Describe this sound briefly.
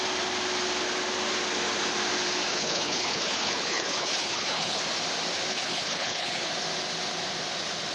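World DR150A crawler combine harvester running under load as it cuts and threshes rice: a steady, dense noise of engine and threshing works.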